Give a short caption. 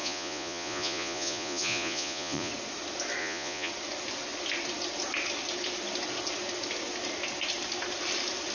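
Besan pakora batter deep-frying in hot oil in a kadai.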